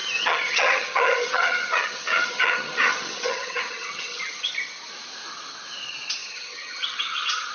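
A bird calling a rapid series of harsh notes, about three a second for some three seconds, then a few softer calls, over a steady high insect-like hum.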